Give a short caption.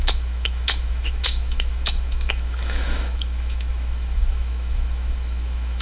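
Rapid, irregular clicking at a computer.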